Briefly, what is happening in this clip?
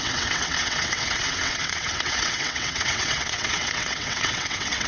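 Wire-feed welder's arc crackling steadily through one continuous weld bead.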